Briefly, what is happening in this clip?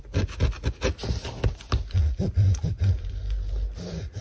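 A flat plastic smoothing tool and fingertips rubbed and scraped over a diamond-painting canvas and its cover paper: irregular scratchy strokes with small clicks and soft knocks against the table.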